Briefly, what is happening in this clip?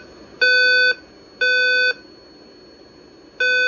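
Simplex TrueAlert fire alarm speaker strobe sounding a low alert tone in the temporal-three evacuation pattern.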